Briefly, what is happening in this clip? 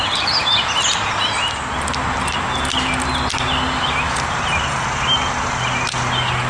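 A colour guard practice rifle slapping into the hands as it is spun and caught.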